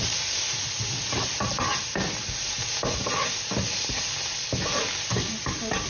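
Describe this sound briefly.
Green chillies, fresh coriander and ground spices sizzling in hot oil in a non-stick kadai, with a slotted metal spatula stirring and scraping against the pan in quick irregular strokes.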